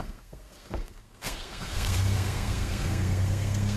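Chevrolet S-10 pickup's engine starting, heard from inside the cab: after a quiet moment with a few faint knocks it cranks briefly, catches about two seconds in, and settles into a steady idle.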